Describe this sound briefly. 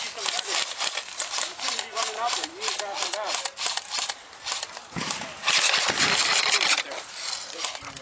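Airsoft electric guns firing in rapid bursts of sharp clicking shots.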